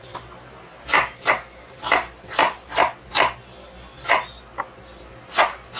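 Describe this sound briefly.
Chef's knife chopping an onion on a bamboo cutting board.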